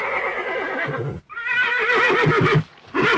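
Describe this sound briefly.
Horse neighing over and over, long whinnies one after another.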